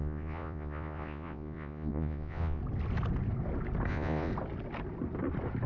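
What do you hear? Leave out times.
Small fishing boat at sea: water sloshing and splashing against the hull, with wind on the microphone and irregular knocks and thuds.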